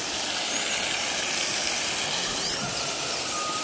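Steady outdoor background noise, with a faint short whistle near the end.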